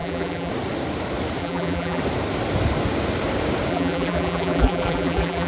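River water rushing in a steady noise, getting slowly louder, with wind buffeting the microphone now and then in the second half.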